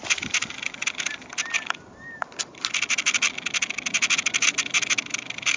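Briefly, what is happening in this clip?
Dry grass and twigs crackling and rustling underfoot and against the body as someone moves through dry hillside vegetation.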